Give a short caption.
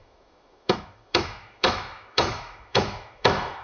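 Hammer blows on wood.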